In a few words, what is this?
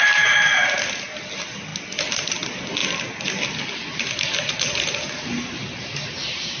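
rooster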